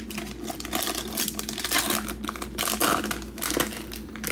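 Foil trading-card pack wrapper crinkling and crackling as it is torn open by hand, loudest about two and three seconds in.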